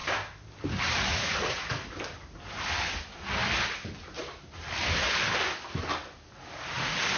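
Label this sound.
rug squeegee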